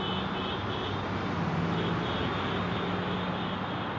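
Steady highway traffic noise from cars passing.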